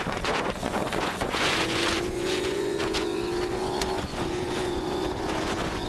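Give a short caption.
YCF SP2 160 pit bike's single-cylinder four-stroke engine under hard acceleration, its note rising and breaking off at each upshift several times, under heavy wind noise on the onboard microphone.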